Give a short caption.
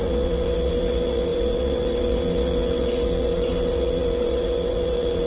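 Steady electrical hum holding one pitch throughout, with a fainter high whine above it; no other sound stands out.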